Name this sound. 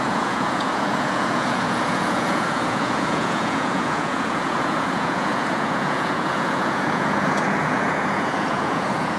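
road traffic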